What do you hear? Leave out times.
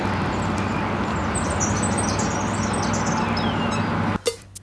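Outdoor ambience: a steady low hum with small birds chirping.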